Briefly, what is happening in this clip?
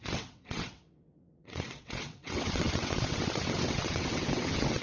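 Battery-powered impact driver hammering on the catalytic-converter-to-downpipe bolts through a long string of socket extensions.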